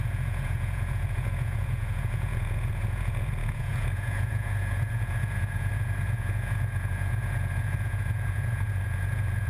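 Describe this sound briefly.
Motorcycle cruising at a steady speed: a loud, steady low rumble of engine, tyres and wind on a camera mounted by the front fender.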